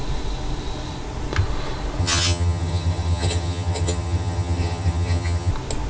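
Scattered clicks of a computer keyboard and mouse at a desk: a handful of separate clicks, the loudest a close pair about two seconds in, over a faint steady background tone.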